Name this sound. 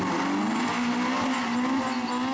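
race car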